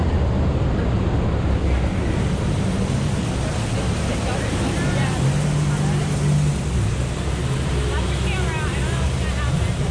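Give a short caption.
River-rapids raft ride running through churning water: a steady, loud rush with a heavy low rumble from the water and ride machinery.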